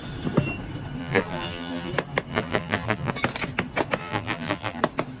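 Steel bar rapping on the metal pattern plate of a sand-casting mould flask: a couple of single knocks, then a quick run of light metallic taps, several a second, from about two seconds in. A steady low machinery hum runs underneath.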